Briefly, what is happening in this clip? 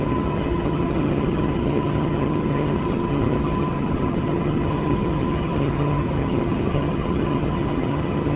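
Interior of an R188 subway car running along the track: a steady rumble and rail noise with a constant thin high tone.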